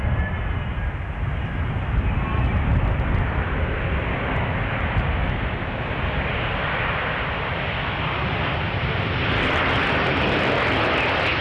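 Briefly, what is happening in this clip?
Turbofan jet noise from a formation of CASA C-101 jet trainers flying low on approach with gear down.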